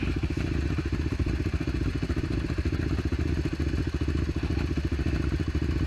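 ATV engine running at a steady idle close to the microphone, a rapid, even chug that holds the same pace throughout.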